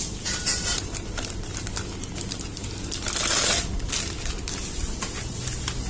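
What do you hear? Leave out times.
Clear plastic wrapping crinkling and rustling as the wrapped wooden wind chime is handled and slid out of its bag.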